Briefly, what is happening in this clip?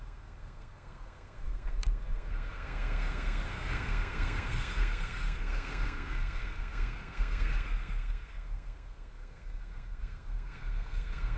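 Ride noise from a Honda DN-01 motorcycle picked up by a GoPro on the bike: a heavy low rumble of wind buffeting and engine under a hiss with a steady whine.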